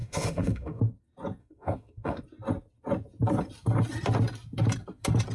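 PVC union ring being hand-threaded onto a sump pump's outlet: an irregular run of short plastic clicks and knocks, a few a second, softer for a couple of seconds about half a second in.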